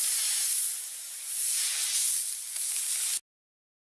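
Small rocket motor burning, a loud steady hiss that cuts off suddenly after about three and a half seconds.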